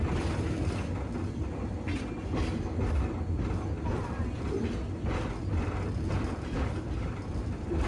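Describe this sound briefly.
A steam locomotive's chime whistle sounds a multi-note chord in four blasts, long, long, short, long, the standard signal for a grade crossing.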